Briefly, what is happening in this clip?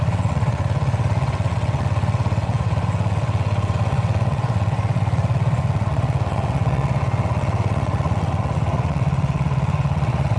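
A small boat's engine running steadily at constant speed, a continuous low hum with no change in pitch or level.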